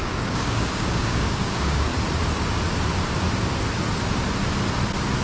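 Water pouring over a spillway dam: a steady rushing roar that does not change.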